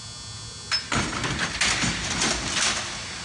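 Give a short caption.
Metal knocks and clatter of a wheeled steel cart loaded with a pipe-threading power machine as it is pulled out of a cargo van.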